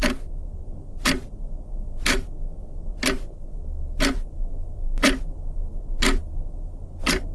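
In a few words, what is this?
clock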